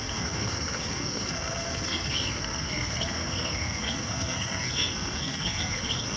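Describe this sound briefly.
A steady, high-pitched insect drone with many short bird chirps scattered through it.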